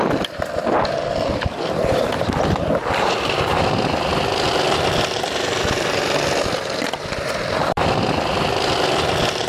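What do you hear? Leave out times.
Skateboard wheels rolling on smooth concrete, a steady rumble, broken several times by sharp clacks of the board hitting the ground.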